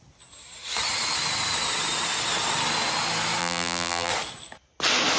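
Cordless drill with a hole saw spinning up and cutting through a sheet of ABS plastic, running steadily for about three and a half seconds with a faint whine, then stopping. A second short loud burst follows near the end.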